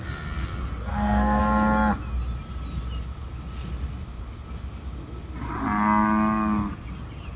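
Cattle mooing twice, each moo a steady call of about a second, the second some four seconds after the first.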